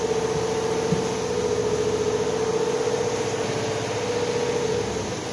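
Fishing boat's engine running under way with a steady drone, over a constant rush of wind and water; the drone's tone fades about four and a half seconds in.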